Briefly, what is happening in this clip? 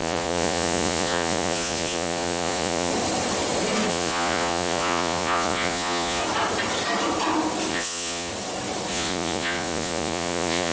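Masala frying and sizzling steadily in a large metal pot over a gas flame, with a metal ladle stirring and scraping through it.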